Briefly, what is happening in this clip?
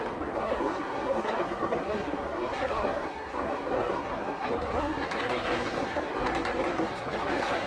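Hankai Tramway Mo161-type tram running, heard from inside the car: a steady hum from its nose-suspended traction motors and gears, with the wheels clicking over rail joints.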